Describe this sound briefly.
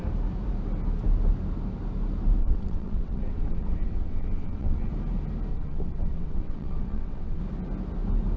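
Steady road and engine rumble heard inside a car's cabin as it drives at about 50–60 km/h on a concrete road, with tyre noise and a low drone throughout.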